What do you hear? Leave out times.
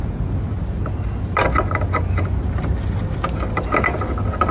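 Plastic clicks and light knocks as a dust-extraction hose adaptor and its bracket are fitted against the metal guard of a DeWalt circular saw.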